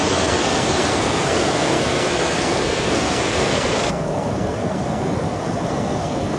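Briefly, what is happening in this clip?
Victoria Falls, the Zambezi River falling into its gorge: a loud, steady rush of water.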